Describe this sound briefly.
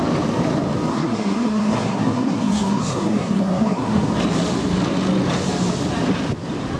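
A 1911 Hurst Nelson electric tram rolling past on street rails, its wheels and running gear running with a steady hum.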